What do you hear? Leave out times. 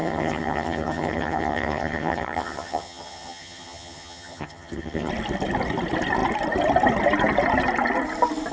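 Scuba diver breathing through a regulator underwater, in a slow repeating cycle. A short hissing inhalation alternates with a longer, louder rush of exhaled bubbles, about six breaths in all, with the later exhalations drawn out longer.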